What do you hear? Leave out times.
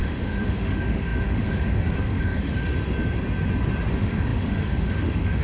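Empty coal cars of a BNSF coal train rolling past, a steady rumble of steel wheels on rail.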